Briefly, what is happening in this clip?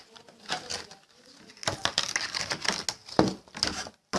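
Cardboard box and packaging rustling and scraping as a desktop microphone is lifted out of it, with irregular clicks and knocks of handling.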